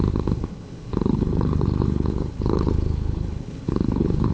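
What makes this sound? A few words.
cat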